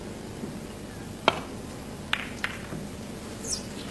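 Snooker balls clicking: one sharp click about one and a half seconds in, then two quick clicks close together a second later, over a steady hiss.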